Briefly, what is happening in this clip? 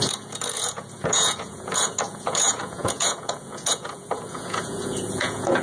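Socket ratchet clicking in short irregular bursts as the 9/16 bolts holding the muffler are backed out.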